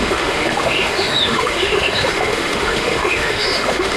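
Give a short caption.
Water pouring and trickling steadily from the spout of a motor-driven mini hand-pump into a small plastic trough, with scattered little splashes and drips.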